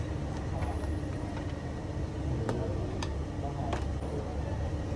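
Busy street background noise with a steady low hum, broken by three sharp clicks in the second half.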